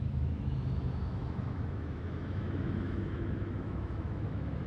An active intersection of St Francis Dr.(HWY285) and Cordova. A motorcycle comes to intersection and speeds away. Recorded with ZoomH4 and two Electro-Voice 635A/B Dynamic Omni-Directional mics.